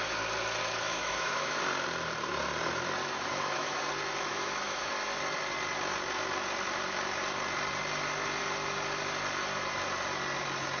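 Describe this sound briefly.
Abrasive chop saw with a 14-inch Saitej cutoff wheel grinding through a metal bar in one long continuous cut.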